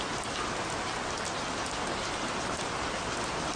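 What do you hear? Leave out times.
Steady rain falling, an even hiss with scattered individual drops ticking sharply through it.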